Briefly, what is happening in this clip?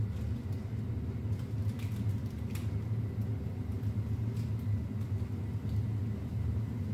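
Cooking at a gas hob.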